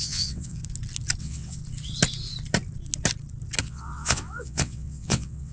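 Dry wood being broken up for a campfire: seven sharp cracks at a steady pace of about two a second.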